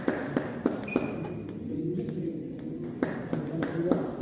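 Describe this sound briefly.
Table tennis balls striking paddles and bouncing on the tables in short rallies, each hit a sharp click with a brief high ping, over a murmur of voices in a hall.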